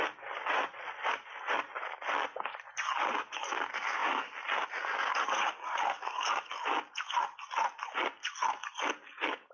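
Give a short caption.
Chunks of refrozen ice coated in matcha and milk powder being bitten and chewed, a dense run of rapid crunching close to lapel microphones.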